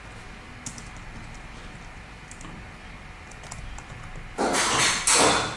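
Computer keyboard being typed on: a few scattered light keystroke clicks. Near the end come two short, louder bursts of hiss-like noise, one right after the other.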